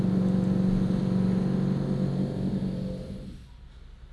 Construction noise, Traffic Sound
New Taipei City, Taiwan, 5 January 2017